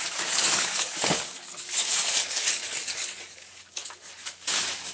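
Packaging rustling and crinkling as a parcel is unpacked by hand, in uneven bursts, with a sharper crunch about a second in.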